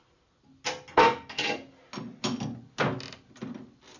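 Metal clanks and knocks from a chuck key being worked in a lathe's four-jaw chuck, about eight irregular sharp strikes with a short ring after each.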